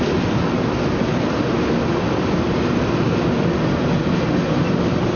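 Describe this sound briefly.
Freight cars of a CSX mixed freight rolling past with steady wheel-on-rail noise and clickety-clack.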